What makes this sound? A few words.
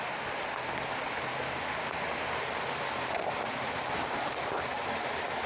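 waterfall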